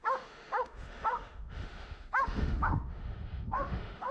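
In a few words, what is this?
dog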